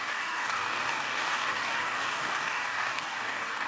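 Large audience applauding: a steady, even clatter of many hands that eases slightly near the end, with a faint steady high tone underneath.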